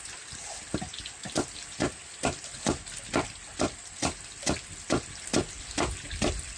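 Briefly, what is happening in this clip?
A knife chopping slices off a white root against a wooden block.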